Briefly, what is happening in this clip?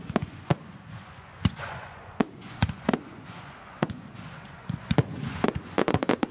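Aerial firework shells bursting.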